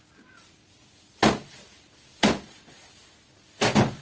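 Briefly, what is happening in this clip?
Bundles of harvested rice stalks beaten against a wooden table to thresh out the paddy grain by hand.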